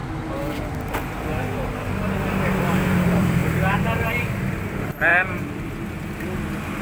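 Steady engine or traffic noise with a low hum underneath, and a short call of "rem" (brake) about five seconds in.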